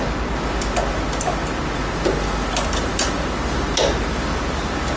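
Light, irregular clicks and ticks of metal knitting-machine needles and a hand tool as stitches are closed off by hand on a single-bed knitting machine. The loudest click comes about four seconds in.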